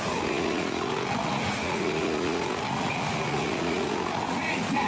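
Small motorcycle engines revving as riders loop around inside a steel-mesh globe of death. The engine pitch rises and falls over and over, about once a second.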